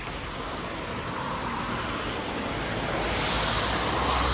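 Street traffic: a motor vehicle's engine and tyre noise grows steadily louder and peaks near the end as it passes close.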